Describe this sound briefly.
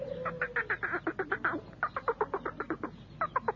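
Bird calls.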